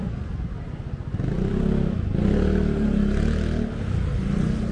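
A motor vehicle's engine passing close by, building up about one and a half seconds in and easing off near four seconds.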